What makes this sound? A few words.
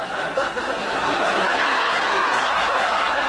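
audience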